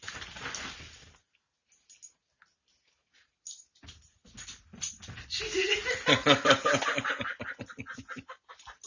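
Australian shepherd mix dog playing with a teddy bear, scuffling at first, then making a quick run of huffing, grunt-like noises, several a second, for a couple of seconds near the end.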